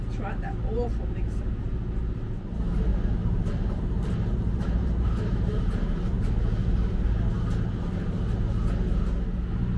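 A steady low motor hum aboard a catamaran, growing a little louder about two and a half seconds in, with faint voices briefly about half a second in.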